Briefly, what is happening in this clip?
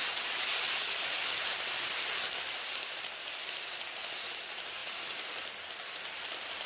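KATO model trains running on the layout's track.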